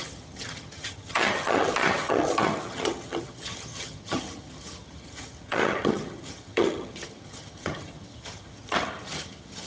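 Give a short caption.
A long-handled plastic scrub brush knocking and scrubbing against a wooden door frame to clean off dirt.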